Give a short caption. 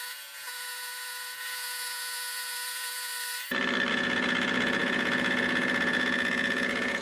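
Milling machine running with a face mill cutting the edges of steel plates clamped in a vise.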